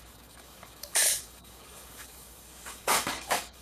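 Sharp electrical snaps as two windshield wiper motor leads are touched together in a dead short: one about a second in, then two or three in quick succession near the end.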